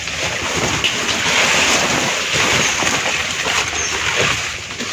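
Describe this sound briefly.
Dry banana leaves rustling and crackling as they are pulled off a leaf-thatched shelter, with many short sharp snaps.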